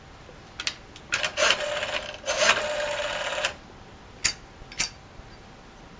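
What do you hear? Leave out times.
Rotary telephone being dialled.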